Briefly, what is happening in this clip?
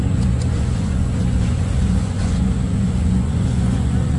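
Swarm of honey bees buzzing in a steady low hum as they are shaken off a sheet and branch into a hive box.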